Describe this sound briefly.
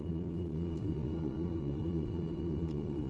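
Cabin noise inside a taxiing Boeing 737-800: the CFM56 jet engines running at low taxi thrust, a steady hum and rumble with a thin steady high whine over it.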